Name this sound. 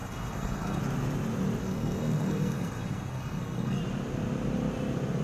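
rumble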